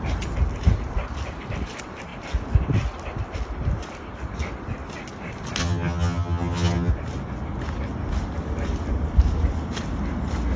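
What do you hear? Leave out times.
A leashed dog and its walker moving over asphalt: scattered small clicks and taps of steps and claws over a steady low rumble of handling noise on the phone's microphone.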